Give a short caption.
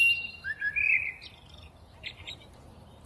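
Blackbird calls.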